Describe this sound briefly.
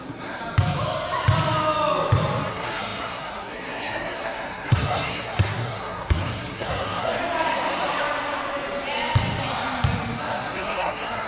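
A basketball bouncing on a hardwood gym floor, about a dozen thuds at uneven intervals, some in quick pairs, under voices chattering in the echoing gym.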